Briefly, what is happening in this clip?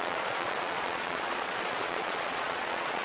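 Waterfall.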